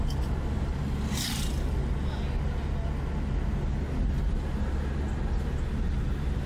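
Steady low engine and road noise of a moving car, with a brief hiss about one and a half seconds in.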